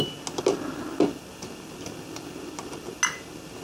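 Light, irregular clicks and taps of multimeter probe tips meeting the solder joints and component legs of a washing machine control board during diode testing, with a brief faint high tone near the start.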